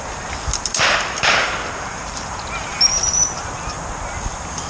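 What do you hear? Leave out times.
Shotgun shots.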